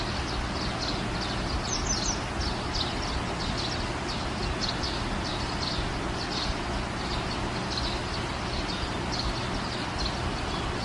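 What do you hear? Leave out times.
Small birds chirping over and over against a steady outdoor background hum.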